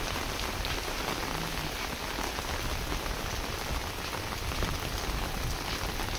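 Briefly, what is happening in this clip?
Heavy rain falling steadily, an even hiss of countless drops.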